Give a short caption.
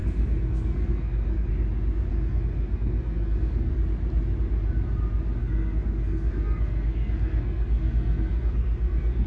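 A steady low rumble, with faint short high tones coming and going over it.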